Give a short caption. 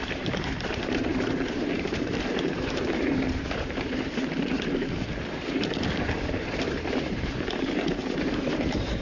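Giant Trance 3 full-suspension mountain bike descending a dirt trail at speed. Wind buffets the camera microphone over a steady rumble of tyres on the ground. Frequent short knocks and rattles come from the bike over the bumps.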